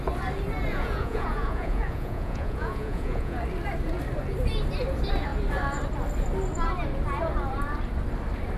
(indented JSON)
{
  "title": "Blue Line (Taipei Metro), Taipei city - soundwalk",
  "date": "2013-07-09 15:45:00",
  "description": "from Taipei Main Station to Zhongxiao Fuxing Station, Sony PCM D50 + Soundman OKM II",
  "latitude": "25.04",
  "longitude": "121.53",
  "altitude": "20",
  "timezone": "Asia/Taipei"
}